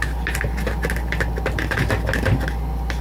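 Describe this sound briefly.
Plastic spatulas scraping and chopping a half-frozen cheese ice-cream mixture on the chilled metal plate of a pan-style ice-cream maker: irregular scrapes with many sharp taps.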